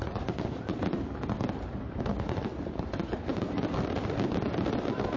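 Fireworks display at full barrage: many shell bursts and crackles in quick succession, with no pause between them. The bangs grow denser and brighter a little over one and a half seconds in.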